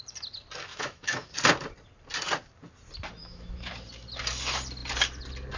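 Irregular knocks and clatter of things being handled, with a brief high chirp at the start. A low steady hum comes in about halfway through.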